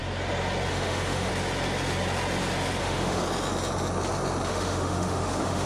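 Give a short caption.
Steady roaring hiss of an oxy-fuel cutting torch cutting through steel plate, with a low steady hum underneath.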